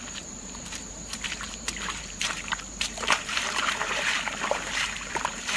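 Steady high-pitched insect drone, with scattered small splashes and squelches of water and mud.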